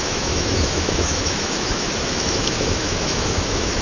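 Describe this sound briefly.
Rural outdoor ambience: a steady hiss under a constant high, thin insect whine.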